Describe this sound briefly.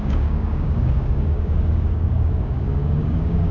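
Road traffic: motor vehicles running and passing under a steady low rumble.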